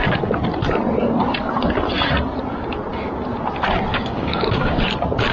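Climbing spurs biting into thick fir bark and a rope flipline scraping around the trunk as a climber works his way up. Irregular crunching knocks and scrapes, with a few sharper knocks about a second in and near five seconds.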